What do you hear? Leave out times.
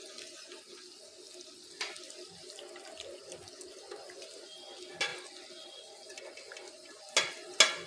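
Hands rubbing thick tandoori marinade paste over a raw whole chicken on a steel tray: soft wet squelching with a few sharp taps and clicks.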